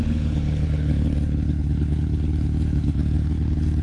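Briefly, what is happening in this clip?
Suzuki Bandit's inline-four engine running loud through a short stubby exhaust, idling at an even speed.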